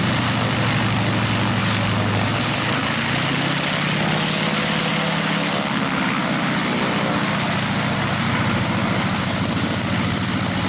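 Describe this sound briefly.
Radial engine of a Max Holste Broussard running at low power as the aircraft taxies past, its pitch rising and falling.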